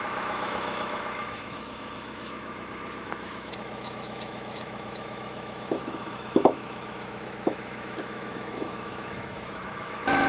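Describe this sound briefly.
Diesel engine of heavy construction machinery running. It is faint with a few knocks for the first part.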